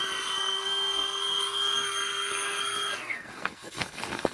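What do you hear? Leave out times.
Small electric air pump inflating an Exped Ultra 7R sleeping pad.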